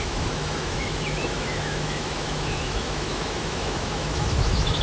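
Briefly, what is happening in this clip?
Small songbirds calling faintly.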